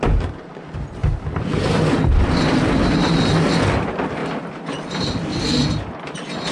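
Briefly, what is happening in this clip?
A plastic tarp wall being let down by rope: the tarp rustles and the rope runs.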